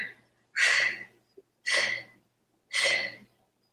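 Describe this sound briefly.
A woman breathing hard from exertion.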